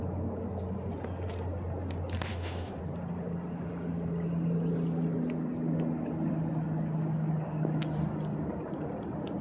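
Shallow creek water rippling over a gravel bed, a steady rushing hiss, with a faint low drone underneath and a few sharp clicks, the loudest about two seconds in.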